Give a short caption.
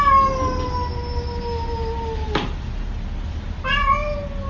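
Domestic cats in a face-off yowling: four drawn-out calls.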